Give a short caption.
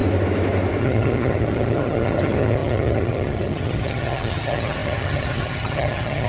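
Diesel-hauled passenger train moving away.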